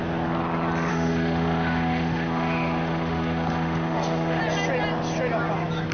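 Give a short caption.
A steady low mechanical hum runs throughout.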